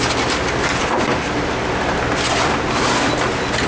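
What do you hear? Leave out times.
Handling noises from bending the foam-insulated refrigerant line set out of the back of a mini split air handler: scattered light plastic clicks and knocks.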